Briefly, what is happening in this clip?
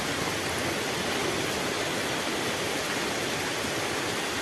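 Heavy monsoon rain falling steadily, an even, unbroken hiss.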